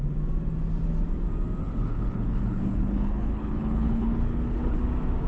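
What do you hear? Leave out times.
Supercharged Toyota Land Cruiser V8 SUV driving, with a steady rumble of engine and road noise.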